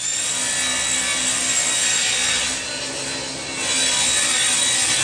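A power saw cutting through a plywood sheet: a loud, steady whine and rasp that eases briefly about two and a half seconds in, then picks up again and stops just before the end.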